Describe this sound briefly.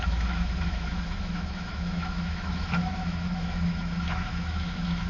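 Steady low mechanical hum.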